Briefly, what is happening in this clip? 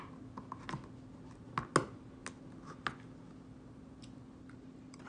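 Hands handling a plastic putty tin and small items: scattered clicks and taps.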